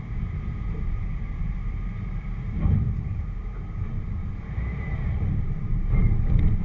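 Four-wheel-drive vehicle's engine running at low trail speed, heard as a steady low rumble, with a few knocks as the vehicle jolts over the rough dirt trail: one about two and a half seconds in and more around six seconds in.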